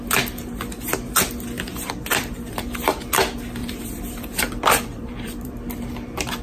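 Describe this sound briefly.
A deck of Urban Tarot cards being shuffled by hand.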